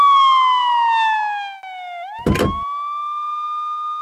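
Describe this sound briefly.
Police siren wailing: each cycle holds high, falls slowly in pitch.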